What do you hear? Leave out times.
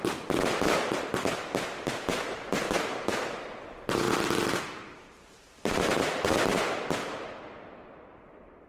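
A Riakeo Exodus 148-shot compound firework battery firing volleys of rapid, sharp shots and bursts.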